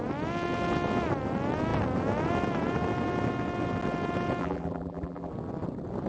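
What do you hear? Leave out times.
Parrot Disco fixed-wing drone's electric pusher motor and propeller whining in flight, the pitch rising and falling with the throttle.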